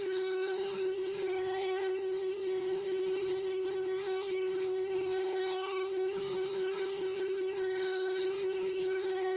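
CNC router spindle running at a steady high-pitched whine while its bit carves a wooden board, with fainter higher tones coming and going as the cut changes and a hiss over the top.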